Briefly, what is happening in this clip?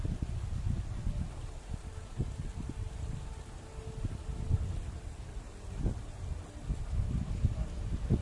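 Wind gusting over the microphone in uneven surges, over a small stream trickling down the rocks.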